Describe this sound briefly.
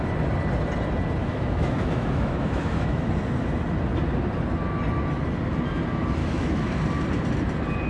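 Freight train of tank cars in a rail yard: a steady low rumble, with a faint high tone pulsing on and off.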